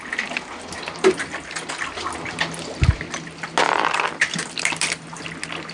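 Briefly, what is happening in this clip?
Cats eating dry kibble from a plastic feeder bowl: faint, irregular crunching and clicking of kibble, with now and then a rustle as they jostle at the bowl.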